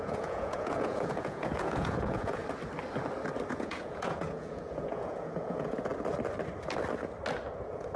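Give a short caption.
Skateboard wheels rolling on concrete, with many sharp clacks as boards are popped and land on the ground.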